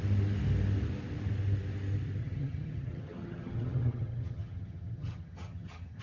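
A low, steady motor rumble that rises slightly in pitch midway and fades near the end. A few light clicks and knocks of handling follow near the end.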